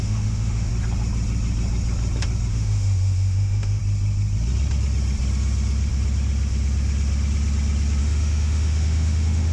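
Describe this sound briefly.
Engine of an off-road 4x4 running under load on a trail, its revs rising and falling several times, with a couple of brief dips in the engine note and a few knocks.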